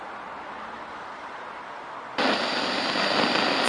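Steady hiss-like noise that jumps abruptly louder and brighter about two and a half seconds in.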